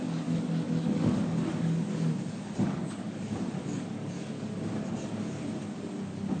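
Boat engine running steadily, heard inside the wheelhouse; its note drops and gets quieter about two seconds in, with a single knock just after.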